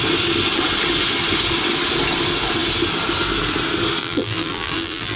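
Steady rushing, watery hiss from pots cooking on a gas hob, with one short scrape or knock about four seconds in.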